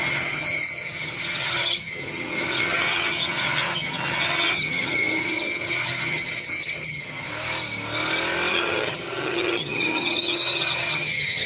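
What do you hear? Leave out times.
Holden VK Commodore V8 held at high revs in a burnout, the revs rising and falling repeatedly, with the rear tyres squealing continuously as they spin.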